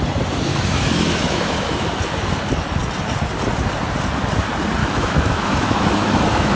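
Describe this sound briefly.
Motorcycle engine running as it rides along a city street, with steady road and traffic noise.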